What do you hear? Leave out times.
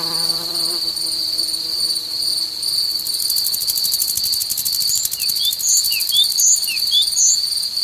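Cricket chirping in a steady, high, pulsing trill.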